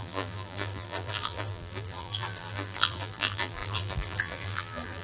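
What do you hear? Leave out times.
A person biting and chewing a crunchy Oreo chocolate sandwich cookie close to the microphone, with sharp crunches scattered through, over a steady low hum.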